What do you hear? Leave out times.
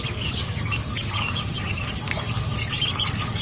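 A flock of goslings peeping continuously, many short high chirps overlapping, faint, over a low steady hum.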